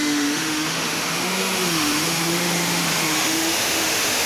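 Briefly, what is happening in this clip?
Pulling tractor's engine run hard under load down the track, its pitch wavering up and down.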